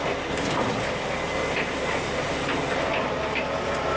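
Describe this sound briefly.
The truck's Caterpillar C13 diesel engine running at a steady idle.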